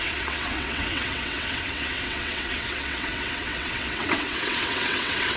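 Sliced smoked sausage with onions, garlic and roasted red peppers sizzling steadily in an Instant Pot's inner pot on sauté mode. A single light click sounds about three and a half seconds in.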